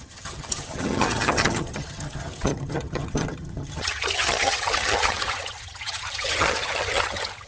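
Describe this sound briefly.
A canoe being set down into shallow water.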